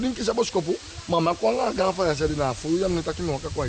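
Speech only: a man talking in conversation, with a steady low rumble underneath.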